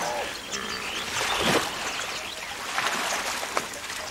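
Water splashing and sloshing as a hippopotamus moves through floating water plants, with a louder splash about one and a half seconds in. Short bird calls sound over it.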